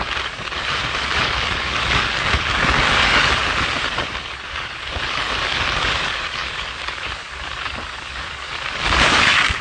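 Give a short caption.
Wind-driven rain spattering on a boat's deck and windows, the rushing noise swelling and easing with the gusts.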